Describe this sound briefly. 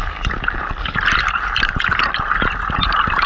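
Underwater sound through an action camera's waterproof housing as the diver swims: a muffled rush of water with many small crackles and clicks.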